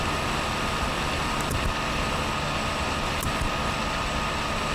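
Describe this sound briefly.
Steady background hiss with a faint hum, broken by a few sharp clicks.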